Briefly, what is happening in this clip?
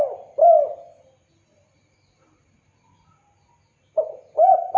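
Spotted dove (tekukur) cooing.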